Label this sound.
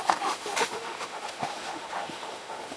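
dog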